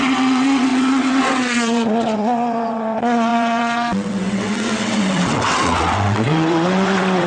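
Rally car engines revving hard at full throttle, the pitch stepping and dipping sharply then climbing again with gear changes and lifts off the throttle.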